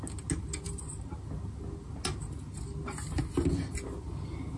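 Small scattered clicks and ticks of a printed circuit board being handled while new component leads are pushed through its holes, with one louder knock about three and a half seconds in. A low steady hum sits underneath.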